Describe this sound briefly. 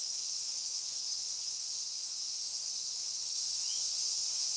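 Steady high-pitched drone of a summer insect chorus.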